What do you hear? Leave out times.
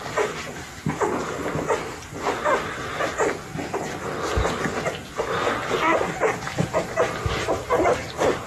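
Eight-day-old golden retriever puppies giving many short, faint squeaks and whimpers as they nurse.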